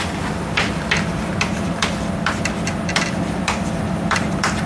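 Chalk on a chalkboard as an equation is written: a string of short, sharp, irregular taps and clicks, about two a second, over a faint steady hum.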